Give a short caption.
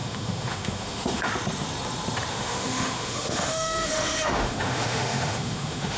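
Hoofbeats of a horse cantering on an arena's sand footing, scattered and dull, with a few louder knocks.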